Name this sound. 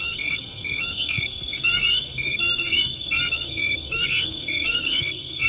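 insect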